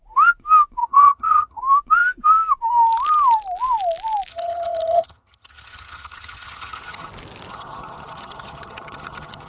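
A person whistling a short tune: a run of quick notes slides into a wavering phrase and ends on one held lower note, then cuts off abruptly. A steady hiss follows.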